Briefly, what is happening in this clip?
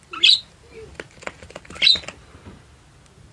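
Budgerigar giving three short, loud chirps.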